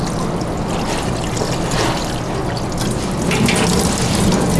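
Water from a kitchen sink's spray head running over a suckling pig carcass as it is rinsed by hand, splashing into a stainless steel sink. The flow is steady, with a few louder splashes about three and a half seconds in as the carcass is turned.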